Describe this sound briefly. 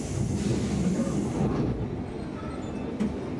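Inside a Stockholm Metro C15 train standing at a platform: a steady low rumble from the train.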